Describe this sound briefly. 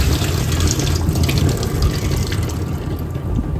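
Water running from a kitchen tap over grapes being rinsed in a washing tray in the sink.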